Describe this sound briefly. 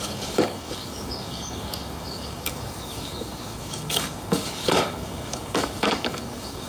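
Small hammer nailing together a softwood bird box. It gives scattered single taps.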